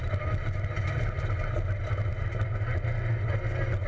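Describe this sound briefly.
Peugeot 207 rally car's engine heard from inside the cabin, its revs rising and falling as it is driven hard on a dirt road, over a steady low rumble, with a few light clicks.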